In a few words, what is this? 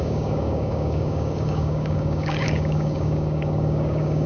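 motorboat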